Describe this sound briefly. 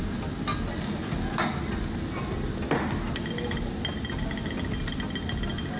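Food sizzling on a hibachi teppan griddle, with three sharp clinks of a metal spatula on the steel plate as the vegetables are pushed about.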